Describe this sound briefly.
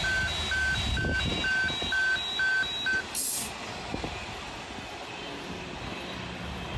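Electric passenger train passing close by at a level crossing.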